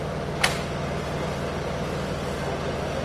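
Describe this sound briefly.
Steady hum of idling emergency-vehicle engines with indistinct voices of people talking nearby. The background shifts abruptly several times as the shots change.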